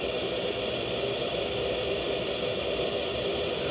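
Dental lab micromotor handpiece running steadily with a tapered carbide bur, grinding the pink gingival underside of a full-arch implant bridge to trim it down to a flat, minimal tissue contact. A steady whine with no change in pitch.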